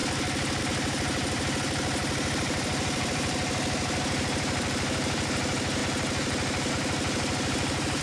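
Band sawmill running steadily as its blade cuts through a large log: a loud, even drone with a rapid low pulsing under a hiss.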